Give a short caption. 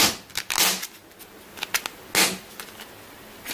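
Kinder Joy egg being opened by hand: crinkly tearing of its foil seal and wrapping.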